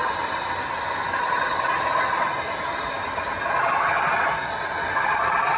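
OO gauge model diesel locomotive with a DCC sound decoder, its small onboard speaker playing a diesel engine running while the model's wheels rattle and scrape over the track as it moves slowly. The noise swells and dips a few times.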